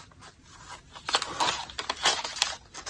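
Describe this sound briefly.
Paper pages and cards of a handmade junk journal rustling and sliding as they are lifted and turned by hand, with small soft clicks and crinkles.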